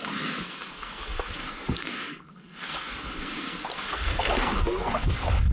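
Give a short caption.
Water splashing and lapping around a paddled canoe, with a few light knocks.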